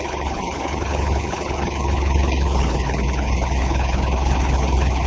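John Deere 6410 tractor's four-cylinder diesel engine idling steadily, its low running note growing somewhat louder about two seconds in.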